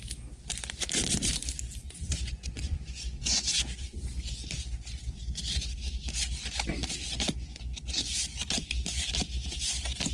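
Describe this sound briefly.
Trading card packs being torn open and cards handled: irregular paper tearing and crinkling with many short clicks of cards being flicked through, over a low steady hum.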